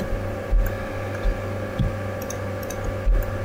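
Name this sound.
computer mouse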